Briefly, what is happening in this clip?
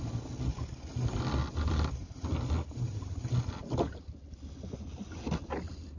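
Small boat working slowly along a crab trotline, the line running up over a side-mounted roller: water splashing and lapping at the hull.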